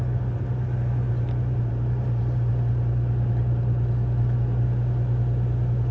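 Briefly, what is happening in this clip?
Chevrolet pickup truck engine running steadily, heard from inside the cab while driving, a constant low drone.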